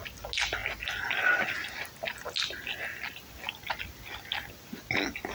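A person chewing orange slices: irregular small mouth clicks and smacks, the two sharpest about half a second and about two seconds in.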